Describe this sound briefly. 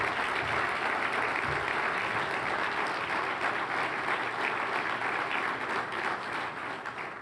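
Large audience applauding steadily.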